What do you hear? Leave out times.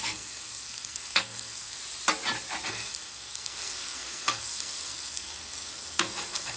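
Chicken breasts and chorizo sizzling on a Blackstone steel flat-top griddle.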